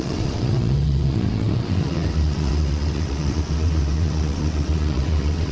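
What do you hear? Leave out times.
2006 New Flyer D40LF transit bus with a Cummins ISL diesel engine, heard from inside the bus as it drives: a loud, steady low engine and drivetrain drone whose note changes a few times.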